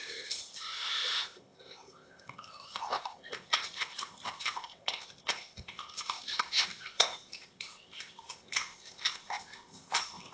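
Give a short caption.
Close-up wet chewing, lip smacking and squelching of a man eating saucy chicken curry with his fingers, in many short irregular wet clicks.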